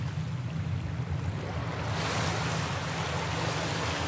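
Ocean surf washing up a sandy beach, with wind rumbling on the microphone; the wash swells louder about halfway through.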